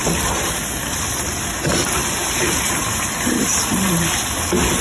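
Chicken and masala sizzling in oil in a frying pan on low heat while a wooden spatula stirs and scrapes through it: the bhuna stage, once the liquid has cooked off. Two sharp knocks of the spatula against the pan, about 2 seconds in and near the end.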